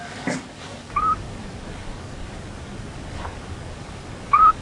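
A puppy giving two short, high squeaks, one about a second in and one near the end.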